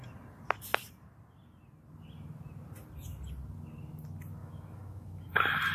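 Toyota 86 / Scion FR-S flat-four boxer engine idling through an aftermarket header and exhaust, a low steady rumble from the tailpipes. Two short sharp ticks come about half a second in, and a louder rushing noise rises near the end.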